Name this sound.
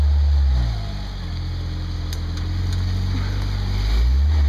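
jeep engine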